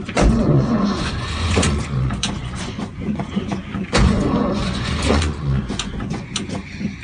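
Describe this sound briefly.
1965 Ford F-250's 352 V8 running unevenly with a steady low rumble just after a cold start in deep cold.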